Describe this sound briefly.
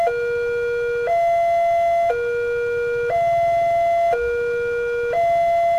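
Railway level-crossing warning alarm from the loudspeaker on the crossbuck pole.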